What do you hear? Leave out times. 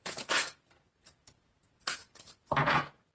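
A deck of oracle cards being shuffled by hand: a handful of short papery swishes and flicks of card stock.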